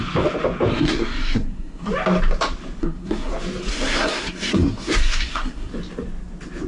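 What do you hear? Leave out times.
A cardboard box being opened and its packing handled: scattered rustles, scrapes and light clicks.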